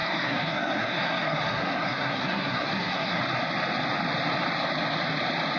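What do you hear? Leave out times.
Steady rush of a small waterfall and a snowmelt stream cascading over rocks.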